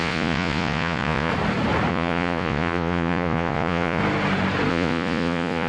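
ATV engine running under varying throttle: its pitch sags about half a second in and climbs again near the end, over a steady rushing noise.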